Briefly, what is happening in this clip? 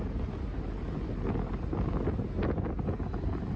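Wind buffeting the microphone over the low, steady rumble of the Sarubia Maru passenger ferry's engines and propeller wash as the ship pulls away from the pier.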